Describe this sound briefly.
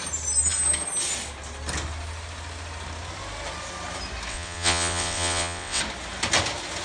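Peterbilt automated side-loader garbage truck running with a steady diesel rumble while its hydraulic arm grips a trash cart and lifts it to dump.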